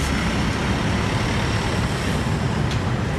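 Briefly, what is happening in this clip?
Road traffic noise: a steady low rumble of passing and idling vehicles, with a few faint clicks.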